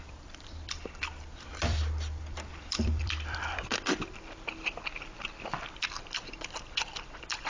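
Close-miked eating sounds: wet chewing and lip smacks with many short sharp clicks, and a slurp from a spoonful of kimchi stew about three seconds in.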